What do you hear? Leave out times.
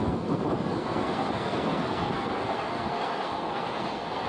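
Train running along the track: a steady rumble and rattle of wheels on rails.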